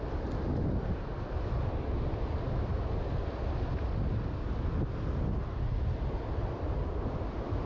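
Steady rush of white-water river rapids, with wind buffeting the microphone.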